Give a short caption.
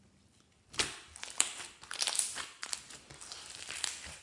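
Hands squeezing, pressing and stretching glossy slime studded with small foam beads: sticky squelches with sharp pops and crackles of trapped air.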